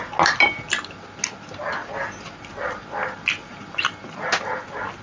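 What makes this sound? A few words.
chewing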